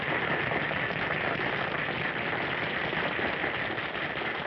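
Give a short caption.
Audience applauding, a long steady wash of clapping on a 1930s film soundtrack.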